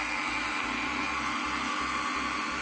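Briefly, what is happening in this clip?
Dnipro-M electric polisher running steadily with a yellow foam pad and polishing paste against an alloy wheel.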